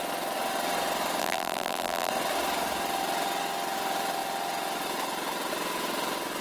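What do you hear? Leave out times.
WAKITA HPG2300is inverter generator's small gasoline engine running steadily.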